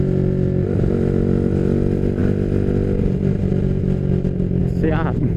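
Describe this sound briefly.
Bored-up Yamaha Jupiter MX (177 cc, 62 mm piston) single-cylinder four-stroke engine running under way.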